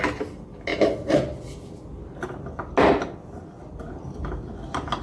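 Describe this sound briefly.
Ceramic spoon knocking and scraping against a ceramic bowl as thin flour batter is stirred: a few scattered clinks.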